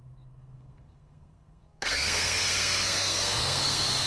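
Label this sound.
drone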